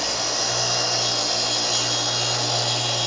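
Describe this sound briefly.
Track saw making a long, steady crosscut through a full sheet of plywood along its guide rail, the motor and blade running at an even pitch and load.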